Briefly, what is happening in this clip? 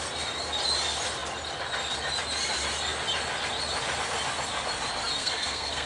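Heavy earthmoving machinery at work.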